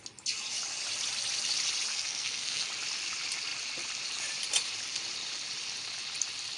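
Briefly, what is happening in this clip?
Malpua frying in hot refined oil in a metal kadhai: a light sizzle with small crackles.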